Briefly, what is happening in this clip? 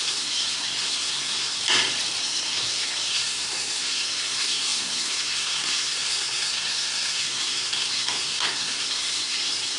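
Battered chicken strips deep-frying in hot oil in a turkey-fryer pot, a steady bubbling sizzle.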